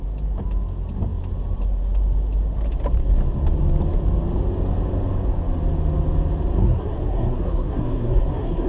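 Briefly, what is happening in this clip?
Car driving on a wet road, heard from inside the cabin.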